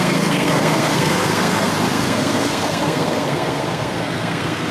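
A motor running steadily with a low hum, under a haze of outdoor background noise.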